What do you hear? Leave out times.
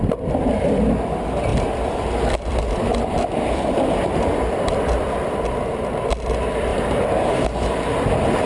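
Steady rumble of wind and tyre noise from a bicycle rolling over a wet bridge sidewalk, picked up by a handlebar-mounted camera, with traffic running alongside. A few sharp knocks as the bike goes over bumps.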